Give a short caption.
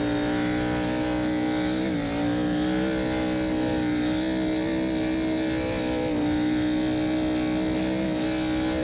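Open-header racing boat engine running hard, loud, with water and wind rushing past the hull.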